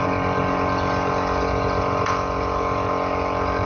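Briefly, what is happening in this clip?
Air compressor motor running steadily, with a steady hum, feeding a paint spray gun whose air hiss comes and goes in spells as the car's panel is sprayed.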